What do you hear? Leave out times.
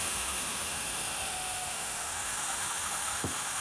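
Power drill running under load as its bit bores a screw hole into a hardwood-and-plywood block.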